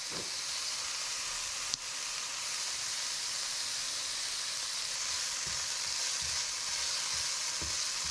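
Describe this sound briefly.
Ground beef and diced onion sizzling in a frying pan while being stirred with a spatula.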